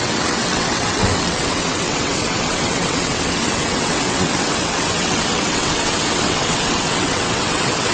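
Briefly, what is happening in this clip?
Floodwater rushing through a street in a torrent, mixed with heavy rain: a steady, unbroken wash of water noise.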